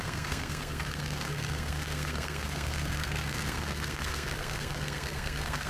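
Steady rain falling, with a low, steady rumble of traffic or an engine underneath.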